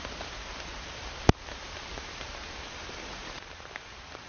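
Steady rain falling on the woodland foliage, an even pitter-patter, with one sharp tap about one and a half seconds in.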